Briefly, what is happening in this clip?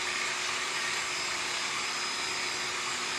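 Handheld electric sheep-shearing clipper running steadily as it cuts through the fleece, a continuous motor buzz with a steady high whine.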